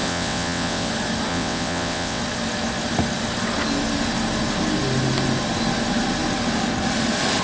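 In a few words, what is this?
fog machine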